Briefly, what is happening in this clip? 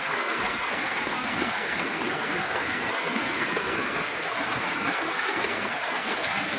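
Shallow stream running over rocks: a steady rushing and gurgling of water.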